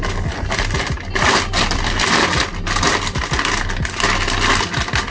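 Clear plastic wrapping crinkling and rustling as it is handled and pulled around a rifle lifted from its box, in uneven swells with the loudest near the end.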